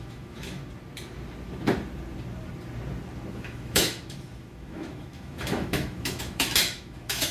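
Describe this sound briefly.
Metal clutch plates and other steel parts of an automatic transmission clinking and clattering as they are handled and set down.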